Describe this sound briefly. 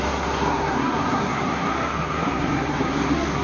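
Heavy diesel trucks labouring under crane loads as they pass close by, the engines running with a steady low note.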